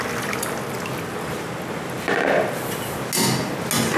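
A slotted spatula stirring chickpeas and water in an aluminium pan: after a faint steady hiss comes a short sloshing scrape a little past halfway, then two sharp clinks of the spatula against the pan.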